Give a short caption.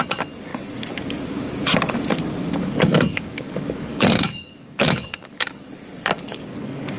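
Irregular sharp metallic clanks and clicks, a dozen or so.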